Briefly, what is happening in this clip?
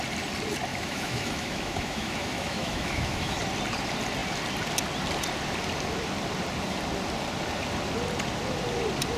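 Steady trickling and dripping of water from a kayak paddle's strokes as a plastic kayak glides along flat water.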